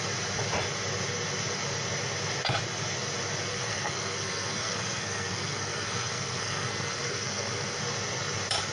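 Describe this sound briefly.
Steady rushing hiss, with sharp metallic clicks and taps now and then as the steel connecting rod, bronze bush and pin are handled on a steel plate.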